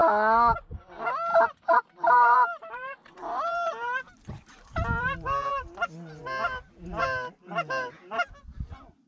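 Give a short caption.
Canada goose calls blown by hand in a rapid, loud run of honks and clucks, pausing only briefly a few times, to work a flock in toward the decoys.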